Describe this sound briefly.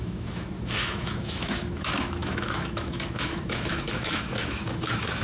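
Sheets of paper rustling and crinkling in irregular bursts as a toddler shakes and waves them.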